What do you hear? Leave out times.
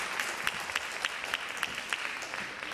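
Audience applauding after a dance performance.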